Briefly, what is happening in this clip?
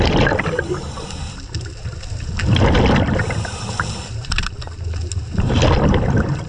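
Scuba diver breathing through a regulator, heard underwater.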